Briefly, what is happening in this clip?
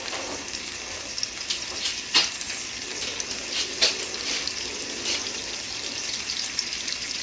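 Jjamppong broth heating in a frying pan toward the boil: a steady hiss that slowly grows louder, with scattered sharp pops and clicks of bubbles bursting.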